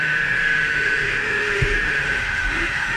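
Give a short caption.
Polaris XCR 800 two-stroke triple snowmobile engine running hard on a steep climb, its pitch dipping and rising again several times as the throttle is eased and reopened, with a steady hiss underneath.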